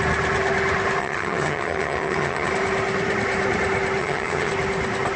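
Case 695 backhoe loader's diesel engine running steadily with a constant whine, powering the hydraulic mowing bucket at the end of its arm.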